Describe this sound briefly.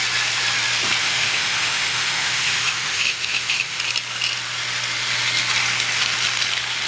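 Small electric motor of a battery-powered Trackmaster toy train whirring steadily.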